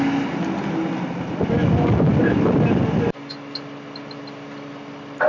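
Heavy diesel engine of a truck-mounted crane running with a steady hum, growing louder and rougher about two seconds in, then cutting off abruptly to a quieter steady hum.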